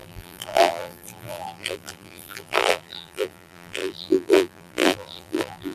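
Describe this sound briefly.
Close-up mouth sounds of someone eating crispy deep-fried pork knuckle: irregular crunches and wet chewing and lip-smacking clicks.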